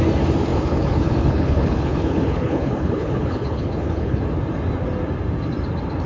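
Airbus A330 jet airliner landing, its engines making a steady rushing noise that slowly fades as it moves away.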